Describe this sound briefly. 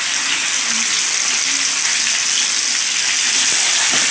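Marinated chicken pieces sizzling as they fry in hot oil, a steady sizzle that gets a little louder as more pieces go into the pan.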